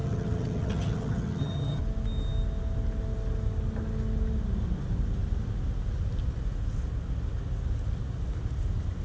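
Low, steady rumble of a docked car ferry's engines, with a humming tone on top that cuts off about halfway through. Two short high beeps sound about one and a half seconds in.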